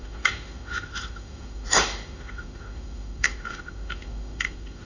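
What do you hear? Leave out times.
Scattered small clicks and taps of hands working wires and terminals in an electrical panel.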